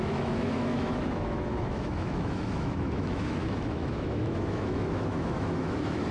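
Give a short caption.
Dirt late model race car's V8 engine running loud and steady, heard from inside the cockpit, its pitch wavering up and down a little with the throttle and no big revs.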